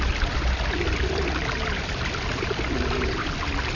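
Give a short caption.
Feral pigeons cooing over and over, against a steady rush of running water.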